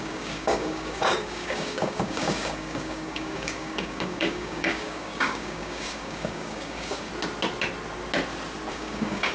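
Irregular light clicks and knocks of oil-painting tools as brushes are dabbed at the canvas and tapped against the palette and jars, about a dozen over the stretch, with a few louder taps.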